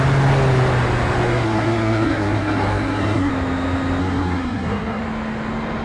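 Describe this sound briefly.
Electric motor and propeller of an E-flite Turbo Timber RC plane, heard from an onboard camera over a steady rush of air.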